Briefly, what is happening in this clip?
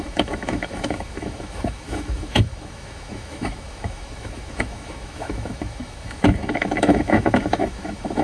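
Hands fitting a GoPro mount onto a dashboard phone and camera mount: the parts click, rattle and knock together in several busy spells with quieter pauses between, and a couple of single sharp clicks.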